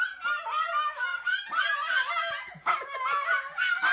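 Small long-haired dog howling along in a string of wavering, drawn-out "singing" howls.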